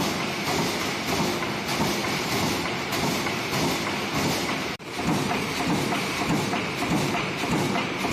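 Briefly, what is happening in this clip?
A 160-ton CNC hydraulic punching press punching rows of small round holes in thin steel sheet, stroking in a fast, even clatter as the sheet is fed through.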